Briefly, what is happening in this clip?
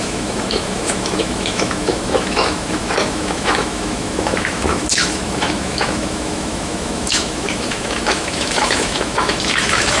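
Close-up eating sounds: wet chewing and slurping of creamy pasta, broken by many small sharp clicks and scrapes as a fork and a wooden spoon work the noodles in an enamelled pot.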